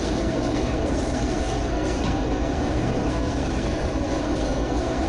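Steady low rumble and hiss of background noise, with a couple of faint knocks.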